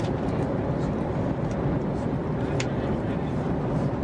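Steady low rumble of an airliner's cabin noise in flight, with a light click about three seconds in.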